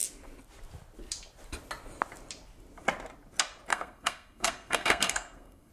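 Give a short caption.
Metal parts of a headset press clicking and clinking against each other and the bottom bracket shell as they are fitted together.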